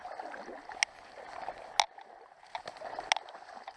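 Someone wading through shallow marsh water and reeds, the water sloshing and gurgling around the legs with each step, with a few sharp clicks about a second apart.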